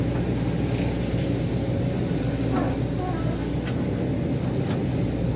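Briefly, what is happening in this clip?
Hitachi excavator's diesel engine running steadily under working load, heard from the operator's seat, with occasional sharp knocks and clanks from the boom and bucket as it digs and dumps mud.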